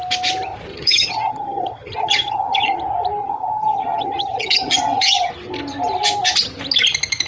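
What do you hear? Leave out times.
Lovebirds chirping: sharp, high calls at irregular intervals.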